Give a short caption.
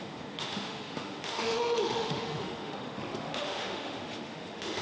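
Badminton doubles rally.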